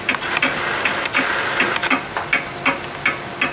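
Late-1920s Sessions Berkeley tambour mantel clock ticking: a loud, quick, steady tick from its mechanical movement.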